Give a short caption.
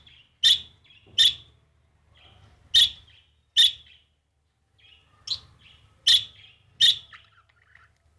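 Two pet parrots, an Indian ringneck parakeet and a small yellow parakeet, squabbling: rapid chattering chirps.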